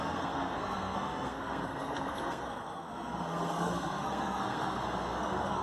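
Steady road traffic noise from cars passing on a multi-lane road, with an engine's low hum growing stronger about four seconds in.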